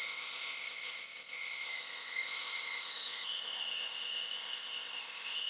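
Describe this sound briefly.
A steady low hum with a few sharp clicks.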